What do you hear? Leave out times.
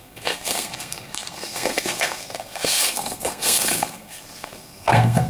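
Crinkling and rustling of the white protective wrapping as a power bank is handled and slid out of it, in irregular bouts. Several light knocks come from things being set down or handled on the table.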